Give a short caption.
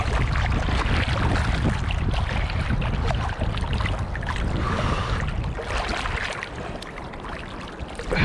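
Arm strokes of a swimmer splashing through choppy seawater.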